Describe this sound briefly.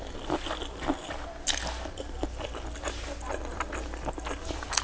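Close-up eating sounds: biting and chewing a spicy Thai rice-noodle salad with shrimp, full of small crunches and wet mouth clicks, over a steady low hum.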